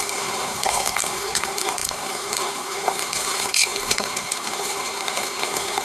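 Scattered light clicks and taps of wet metal control knobs being lifted out of soapy water and set down on a cloth, clinking against each other, with a louder clatter about four seconds in. A faint steady hum lies underneath.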